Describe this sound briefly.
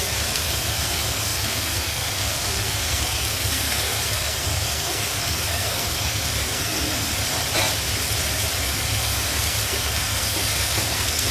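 Stir-fried cabbage and carrots sizzling steadily in a frying pan on a gas stove, with a low steady hum underneath.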